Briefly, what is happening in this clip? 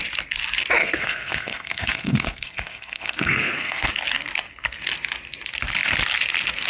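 Plastic shrink-wrap being picked at and peeled off a Blu-ray case.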